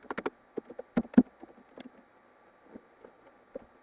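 Computer keyboard keys clicking as a word is typed: a quick flurry of keystrokes at the start, more about half a second in, then a few scattered taps.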